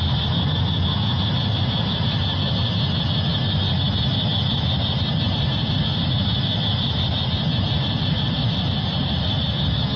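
Steady background ambience with no speech: an unchanging high-pitched hiss or drone over a low rumble, holding at one level throughout.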